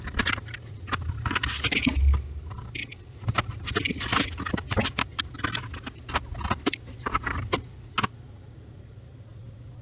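Soft clicks, taps and brief scrapes of a Commodore 64 motherboard and its plastic case being handled and lifted apart with a screwdriver in hand; the sounds stop about eight seconds in.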